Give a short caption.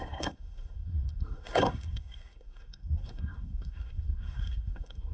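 Stone on stone: scattered sharp knocks and clinks of a hand pick striking rocky ground and of flat rocks being moved and set onto a dry-stone wall.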